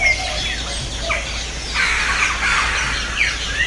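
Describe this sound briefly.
Birdsong ambience: many birds chirping and whistling.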